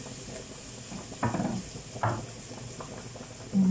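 Mushrooms and onion frying in oil and butter in a frying pan, with a steady sizzle, while a utensil stirs them and knocks sharply against the pan twice midway. A short low hum near the end.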